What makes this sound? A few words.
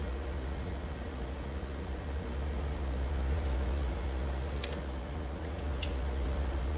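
screw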